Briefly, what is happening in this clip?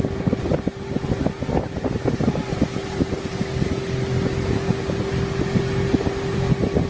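Motor launch's outboard engine running at a steady cruising speed, a constant hum, with wind buffeting and crackling on the microphone.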